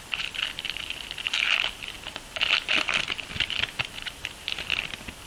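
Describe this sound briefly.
A 2013 Topps Prime football card pack being torn open, its wrapper crinkling in a faint run of small crackles.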